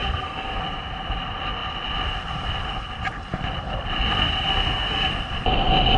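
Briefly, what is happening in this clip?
Strong wind buffeting the microphone in a gusty low rumble, with steady high tones running through it.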